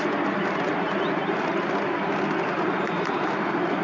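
Steady outdoor background hum with two faint ticks a little over three seconds in.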